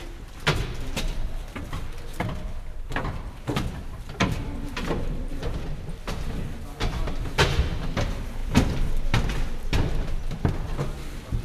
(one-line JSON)
{"title": "Sanok, orthodox church", "description": "the choir singers walking up the wooden stairs to the balkony before the ceremony", "latitude": "49.56", "longitude": "22.21", "altitude": "314", "timezone": "Europe/Berlin"}